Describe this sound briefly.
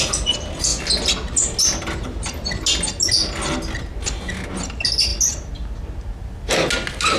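Manual hospital bed being adjusted by its hand crank, its metal mechanism giving a run of short, irregular squeaks and clicks.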